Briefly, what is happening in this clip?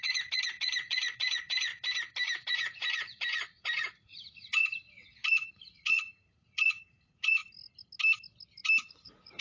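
Grey francolin calls.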